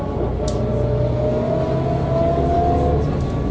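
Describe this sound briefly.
1998 Mercedes-Benz O 405 N2 city bus under way, heard from on board.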